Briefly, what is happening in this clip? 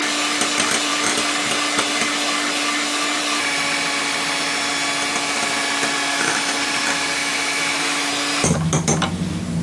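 Electric hand mixer running at high speed, its beaters whipping warmed whole eggs and sugar into a thick foam in a glass bowl.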